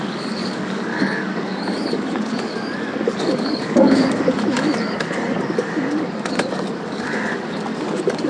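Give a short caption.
Rock pigeons cooing over and over while they feed, with scattered sharp knocks and flutters among the flock.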